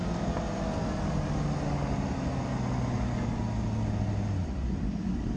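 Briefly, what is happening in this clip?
Sport motorcycle engine heard from a bike-mounted camera, with heavy wind rumble on the microphone.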